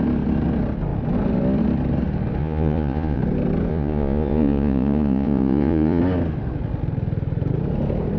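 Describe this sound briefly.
Enduro dirt bike engine running hard up close, revving up and down as it rides.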